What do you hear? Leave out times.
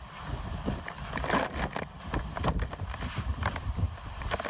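Strong gusty wind buffeting the microphone: a heavy, uneven low rumble that swells and dips, with scattered sharp knocks.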